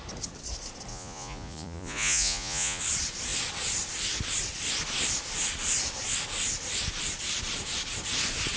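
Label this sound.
chalkboard eraser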